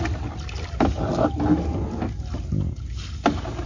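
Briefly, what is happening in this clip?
Fishing net being hauled by hand over the side of a small boat: water splashing and dripping off the mesh, with irregular knocks and scrapes against the hull.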